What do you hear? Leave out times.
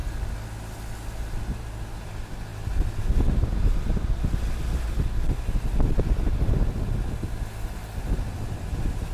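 An open-top jeep's engine running as it drives along a country road, heard from on board.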